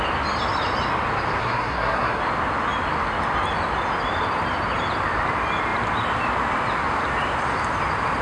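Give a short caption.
Steady distant traffic noise, with small songbirds chirping and giving short trills now and then.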